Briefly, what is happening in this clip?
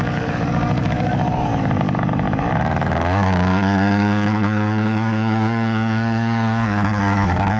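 Tomos automatic moped's small two-stroke engine racing over a dirt motocross track.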